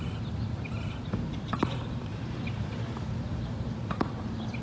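Two sharp pops of a tennis ball being hit on a wet hard court, about two and a half seconds apart, with faint bird chirps in between.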